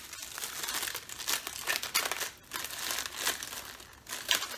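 Plastic packaging crinkling in irregular bursts as a small boxed part is pulled out of its wrapping.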